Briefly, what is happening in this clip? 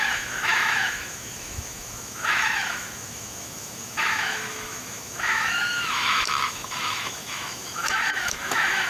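Background birds calling.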